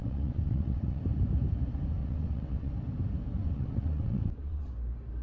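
Low, uneven rumble of a car heard from inside the cabin. It cuts off abruptly about four and a half seconds in, giving way to a quieter indoor room tone with a steady low hum.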